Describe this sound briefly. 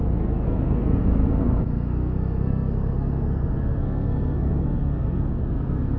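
Motorcycle engine running steadily at riding speed, with wind and road noise on the rider's camera.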